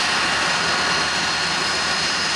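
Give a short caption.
Hawker Siddeley Nimrod MR2's four Rolls-Royce Spey turbofans running at low taxi power: a loud, steady jet whine with several high ringing tones over the rush of the exhausts.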